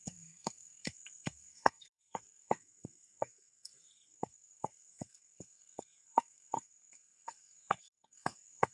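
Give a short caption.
Pestle pounding in a mortar.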